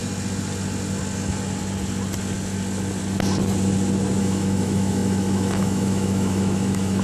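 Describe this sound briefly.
Steady low hum of a running machine.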